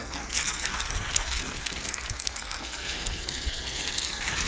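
Eggs frying in a pan over a portable gas burner, sizzling: a steady hiss with many small crackles and pops.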